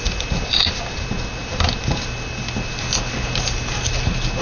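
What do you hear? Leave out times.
A handful of light clicks and taps from small plastic parts of a TRX-4M mini crawler's front axle and steering link being handled and seated into the chassis, over a faint steady hum.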